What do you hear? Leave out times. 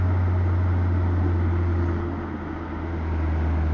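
Mercedes-Benz E-Class Coupé driving at speed: a steady low engine hum over road and tyre noise.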